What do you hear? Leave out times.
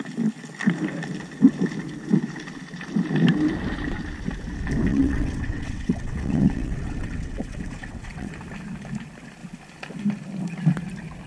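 Muffled underwater sound through a camera housing: water swishing and gurgling with irregular low rumbles and scattered knocks and clicks as a freediver kicks with long fins.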